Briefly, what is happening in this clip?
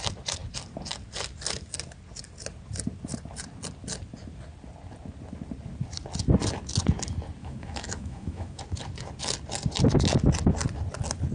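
Several rabbits chewing red cabbage leaves, close up: rapid trains of crisp crunches that come in bursts with short pauses.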